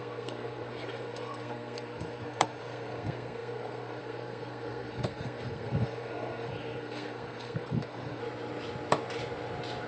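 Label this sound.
sewing machine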